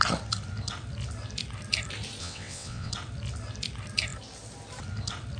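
A piglet eating from a bowl: irregular wet smacking and chewing clicks, over a steady low hum.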